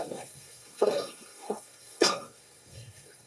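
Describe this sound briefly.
A slotted metal spoon stirring and scraping diced potatoes and fried onions around a metal pot, in uneven strokes with a few sharp clinks of spoon on pot, over a light sizzle of oil.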